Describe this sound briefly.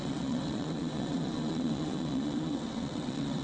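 MultiCam 5000 Series CNC router running, its spindle and dust extraction giving a steady high whine over a constant low hum.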